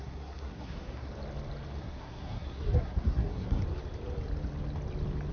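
Wind buffeting an outdoor microphone: an uneven low rumble, with a stronger gust about halfway through.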